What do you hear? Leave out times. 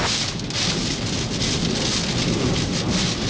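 Hurricane-force wind howling with driving rain: a loud, dense, unbroken rush.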